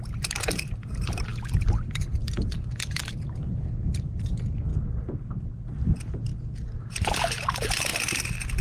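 Steady low water noise around a kayak with scattered light ticks, then about seven seconds in a small hooked trout thrashing and splashing at the surface for about a second, the loudest sound.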